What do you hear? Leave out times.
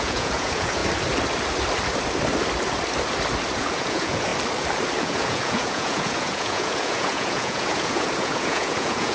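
Water from a beaver pond rushing through a breach cut in the beaver dam, a steady rush of a small stream pouring over mud and sticks as the flooded pond drains.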